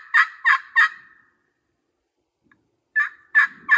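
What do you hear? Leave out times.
3 1/2-inch titanium friction pot turkey call played with a striker, a size built for volume.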